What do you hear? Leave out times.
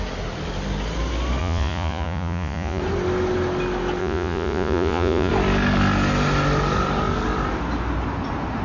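City road traffic: cars driving past on the street.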